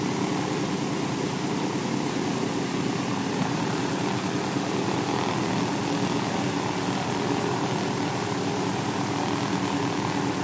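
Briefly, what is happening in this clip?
The Douglas C-47B Dakota's Pratt & Whitney R-1830-90 Twin Wasp radial engines running steadily on a ground run, propellers turning.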